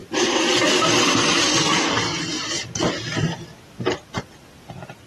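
A cardboard box being picked up and handled: a scraping rustle for about three seconds, then a handful of light taps and clicks.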